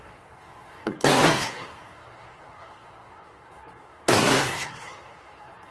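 A click near the start, then two loud gunshots about three seconds apart. The second is the H&R Tamer single-shot shotgun firing a 9mm Luger round through a Short Lane chamber adapter.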